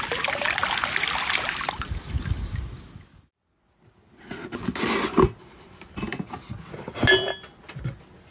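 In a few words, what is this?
running water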